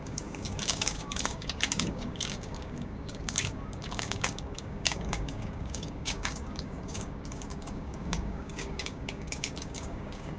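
Irregular small clicks, taps and rustles from small items being handled close to the microphone, a quick run of sharp ticks and scrapes with short gaps between them.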